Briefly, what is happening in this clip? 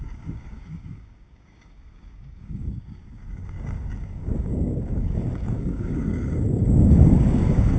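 Wind buffeting an action camera's microphone while skiing downhill.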